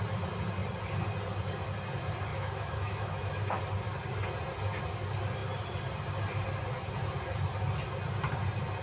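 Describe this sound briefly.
Steady hiss with a low hum from kitchen equipment running.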